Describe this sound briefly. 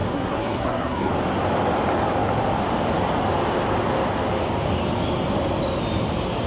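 Downtown street traffic: a steady hum of cars passing.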